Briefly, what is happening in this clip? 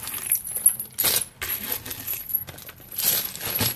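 Small resin pendants and magnets clinking against each other as they are picked through by hand, in several short irregular bursts with a faint high ring.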